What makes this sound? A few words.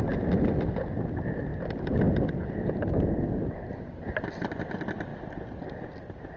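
footsteps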